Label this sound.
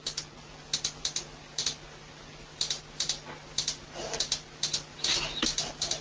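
computer keyboard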